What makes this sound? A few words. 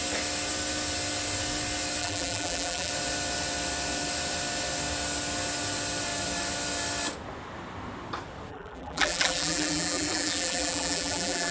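fuel pump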